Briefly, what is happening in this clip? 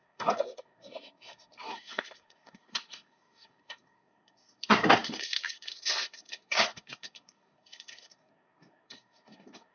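A 2013 Supreme baseball card box being handled and opened and its cards pulled out: scattered taps, clicks and scrapes of cardboard and cards.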